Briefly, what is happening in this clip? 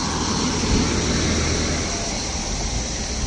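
A BMW sedan driving past on the road.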